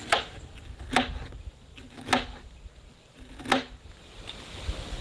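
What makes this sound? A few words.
chopping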